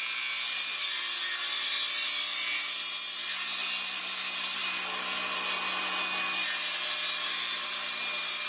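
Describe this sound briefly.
A power tool cutting or shaping wood, running steadily at an even level.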